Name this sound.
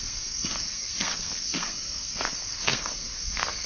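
footsteps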